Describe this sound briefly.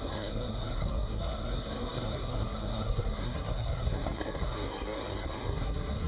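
Motor of a radio-controlled model boat running with a steady whine.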